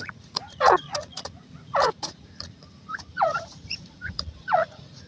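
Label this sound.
francolin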